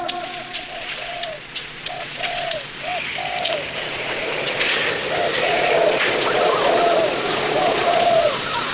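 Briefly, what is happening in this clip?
Bird ambience: doves cooing in short repeated phrases, with other birds chirping.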